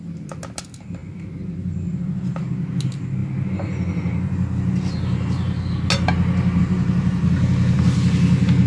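Small clicks and taps of a plastic K'nex light module being handled and switched on, with a sharper knock about five and a half seconds in as it is set down on a glass plate. Under them runs a low steady hum that grows louder.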